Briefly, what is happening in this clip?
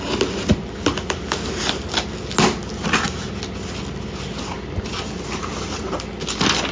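Packing tape on a cardboard box being slit with a blade and the flaps pulled open: scattered scraping, tearing and crinkling of tape and cardboard.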